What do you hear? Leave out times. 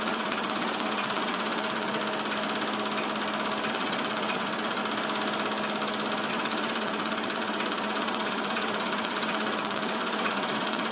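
Home-movie film projector running: a steady mechanical whir with a constant low hum.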